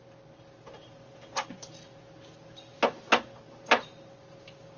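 A few faint, sharp clicks and knocks, four or five scattered over a couple of seconds, as the steel winch cable and its hook are handled at the car's front end.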